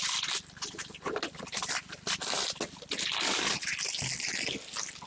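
Trading card boxes and wrappers being handled: irregular crinkling and rustling of packaging that dies away near the end.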